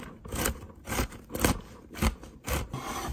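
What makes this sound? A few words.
knife chopping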